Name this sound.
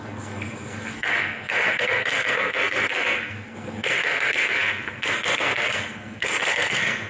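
wire rack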